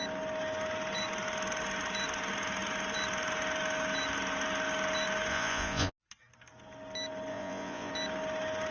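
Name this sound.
sound effect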